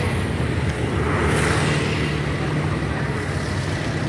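Steady road traffic, with a vehicle passing close by and getting louder to a peak about one and a half seconds in.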